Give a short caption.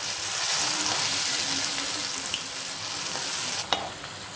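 Batter-coated potato peels deep-frying in hot oil in a metal kadai: a loud, steady sizzle.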